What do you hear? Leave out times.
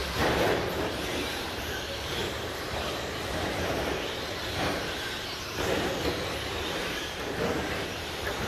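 Radio-controlled short course trucks racing: a steady wash of motor and tyre noise, broken by several sharp knocks.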